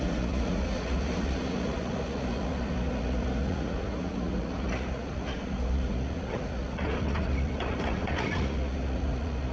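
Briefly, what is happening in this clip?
Hyundai crawler excavator's diesel engine running steadily under hydraulic load while the bucket digs.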